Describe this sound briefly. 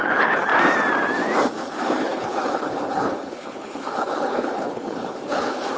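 Edges scraping and hissing over packed, groomed snow on a downhill run, with wind buffeting the microphone.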